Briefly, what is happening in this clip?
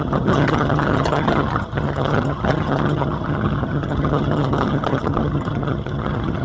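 Mountain bike ridden down dirt singletrack: tyres crunching over dirt and loose rock, the bike rattling with scattered sharp knocks, and wind rushing over the microphone.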